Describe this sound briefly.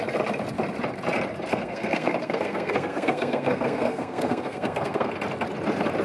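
Rocla electric reach truck driving, its electric drive motor whirring steadily while its hard wheels rattle over brick paving.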